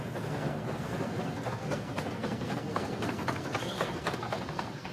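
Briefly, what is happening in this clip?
London Underground train pulling out of the platform, its wheels rumbling and clattering on the rails in the tunnel.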